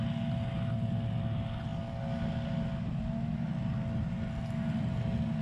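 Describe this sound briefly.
Small engines of lawn equipment running steadily, among them a Scag V-Ride stand-on mower.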